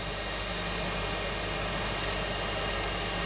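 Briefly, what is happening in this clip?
Ural-4320 truck's diesel engine running steadily while it powers the knuckle-boom crane.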